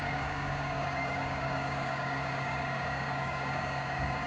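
Old CNC lathe's spindle and chuck running at steady speed, a steady machine whine with several tones held level.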